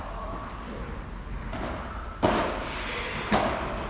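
Padel rally: two sharp hits of the ball, about a second apart, each followed by a brief echo in the covered hall.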